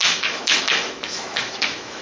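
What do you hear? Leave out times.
Chalk clicking and tapping against a blackboard while an equation is written.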